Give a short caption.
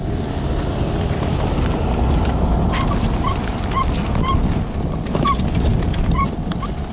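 Wheeled fishing cart rolling over a concrete pier: a steady low rumble from the wheels.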